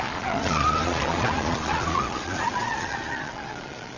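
An SUV pulling away hard, engine running under load and tyres squealing on wet pavement, the sound fading as it drives off.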